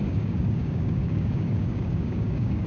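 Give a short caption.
Helicopter engine and rotor noise heard from inside the cabin: a steady, deep drone.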